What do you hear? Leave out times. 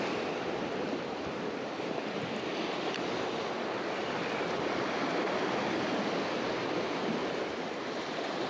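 Ocean surf washing around shoreline rocks: a steady rushing noise.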